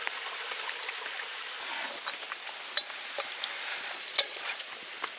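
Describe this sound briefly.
Rain falling, a steady hiss with the scattered ticks of single heavier drops.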